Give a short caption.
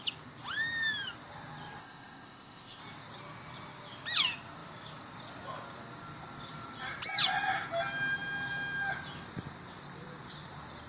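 Bico-de-pimenta (black-throated grosbeak) calling.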